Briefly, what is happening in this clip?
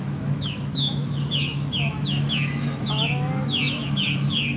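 Purple martins calling.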